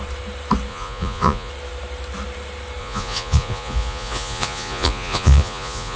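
Handling noise as the plastic armrest part and welding tools are moved: a few scattered light clicks and knocks, the loudest and deepest a thump about five seconds in, over a faint steady hum.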